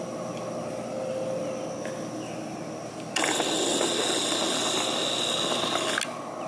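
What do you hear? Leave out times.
Dusk outdoor ambience: a steady high-pitched insect drone with scattered short falling chirps.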